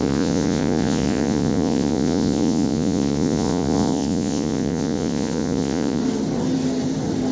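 Winged sprint cars' V8 engines racing around a dirt oval, the engine pitch rising and falling continuously as the cars power down the straights and lift for the turns.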